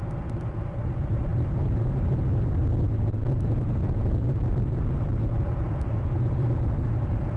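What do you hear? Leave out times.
Steady, loud low rumble of outdoor background noise picked up by the nest camera's microphone, with no distinct events.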